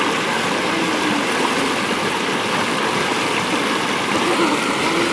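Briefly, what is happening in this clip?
Shallow river water rushing steadily over rocks in a small cascade.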